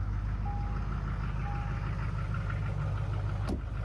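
2004 GMC Sierra dually's 6.6 L Duramax V8 turbodiesel idling steadily just after a cold start. A chime beeps three times about a second apart in the first two seconds, and a sharp click comes near the end.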